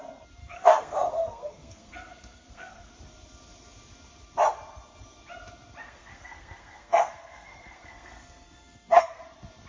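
A dog barking: a quick run of sharp barks in the first second and a half, then single barks every two to three seconds. Near the end, a tractor engine running steadily cuts in and takes over.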